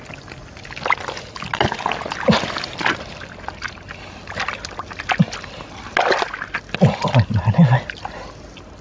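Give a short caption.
Hands digging and groping in a water-filled mud hole: irregular squelching, sloshing and splashing of wet mud and muddy water.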